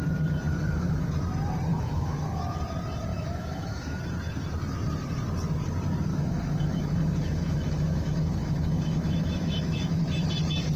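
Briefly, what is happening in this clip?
Steady low road rumble of a car heard from inside while driving.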